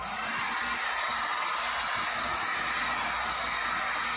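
Handheld electric heat gun switched on and blowing steadily, a constant rush of fan and hot air after a click as it starts. It is warming the motorcycle's tank badge to soften the adhesive for removal.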